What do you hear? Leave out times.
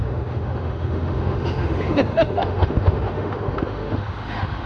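Boda boda motorcycle taxi engine running with a steady low hum as it rides.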